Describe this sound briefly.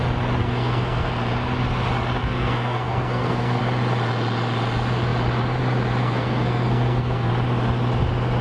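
International 5088 tractor's six-cylinder diesel engine running steadily under load, powering a New Holland FP230 pull-type forage harvester as it chops soybean straw and blows it into a forage wagon.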